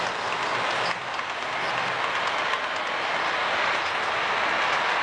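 HO scale model trains running on the layout: a steady rattling rumble of wheels on the track with faint clicks.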